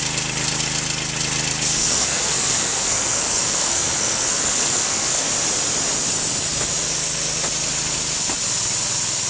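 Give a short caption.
Harbor Freight Predator 212cc single-cylinder four-stroke engine running steadily, driving the military air compressor's pump.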